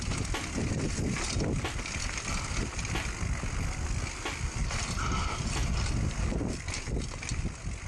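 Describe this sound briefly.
Downhill mountain bike rattling down a rough dirt trail: tyres rumbling over the ground, with frequent irregular knocks and clattering from the bike as it jolts over bumps.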